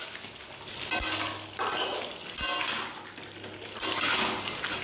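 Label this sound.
frying pan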